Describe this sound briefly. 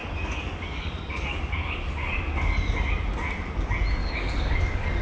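Swiftlet calls: a rapid, repeated twittering chirp, over a steady low rumble of wind on the microphone.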